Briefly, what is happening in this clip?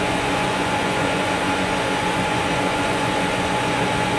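TIG welding arc on stainless steel sanitary tubing, fed by a Miller Dynasty 350 at a set, unpulsed current: a steady, even hiss with a thin constant tone over it.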